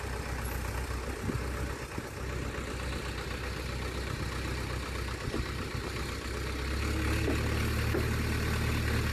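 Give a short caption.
Mecalac 12MX wheeled excavator's diesel engine running steadily.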